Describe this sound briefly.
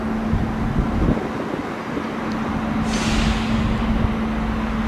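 Railway station ambience: a steady electric hum from trains and equipment standing in the station.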